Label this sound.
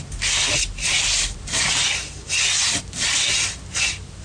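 paintbrush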